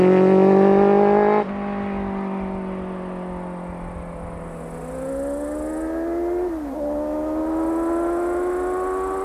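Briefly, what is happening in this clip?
Yamaha FZS1000's inline-four through a Mivv GP aftermarket exhaust, accelerating hard past: the engine note climbs and drops back with each upshift.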